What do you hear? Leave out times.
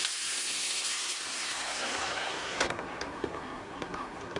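Sliced meat with chopped potato, carrot and onion sizzling as they are stir-fried in a frying pan over medium heat, with a spatula clicking and scraping against the pan.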